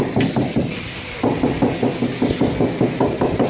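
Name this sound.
marble tapping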